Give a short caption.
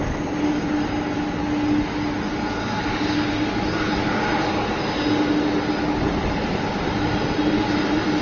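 McDonnell Douglas MD-11F freighter's three jet engines running at low power.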